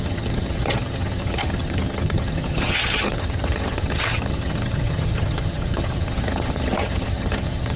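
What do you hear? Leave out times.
Steady low electrical hum and hiss with scattered faint clicks and crackles.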